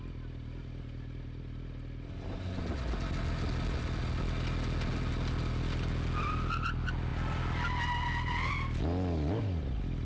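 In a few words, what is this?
road traffic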